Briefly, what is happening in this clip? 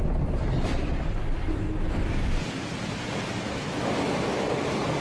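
Storm wind blowing over the microphone and heavy seas breaking against a ship's bow.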